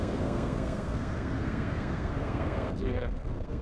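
Motorcycle running steadily while being ridden, with engine and road noise picked up by the rider's camera. A brief voice comes in near the end.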